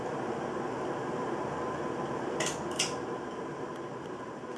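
1999 Casablanca Veranda ceiling fan running steadily, a whir of motor and moving air with a faint steady tone; its bearings are in poor shape. About two seconds in come two sharp clicks close together, and the fan's sound then slowly eases.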